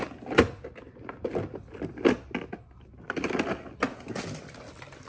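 Toys clattering and knocking together as they are gathered up and put away: a string of irregular knocks and clicks, the sharpest about half a second in and about four seconds in.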